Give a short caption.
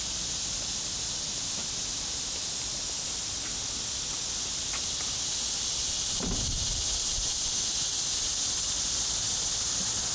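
Cicadas buzzing in a steady, high-pitched chorus.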